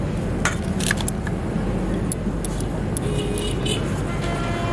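Steady rumble of traffic from a nearby road, with a couple of light clinks from a hand working bait in a steel bowl about a second in.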